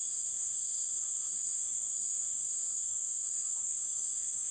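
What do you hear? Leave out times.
Insects chirring in a steady, high-pitched, unbroken drone.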